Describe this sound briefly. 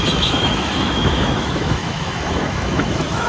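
Steady rumbling noise of a Hero Splendor motorcycle ride through city traffic, mostly wind buffeting the microphone and road noise.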